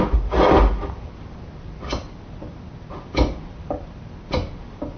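Spreader scraping thick epoxy filler paste across a metal motorcycle side panel: two longer scrapes in the first second, then four short, sharp scrapes or taps about a second apart.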